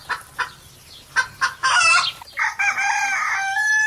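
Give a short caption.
Chickens calling.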